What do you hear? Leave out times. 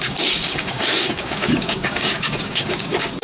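Close-up eating sounds: wet chewing and lip-smacking as a chicken drumstick and noodles are eaten, with many short clicks throughout and the odd tap of chopsticks on the bowl.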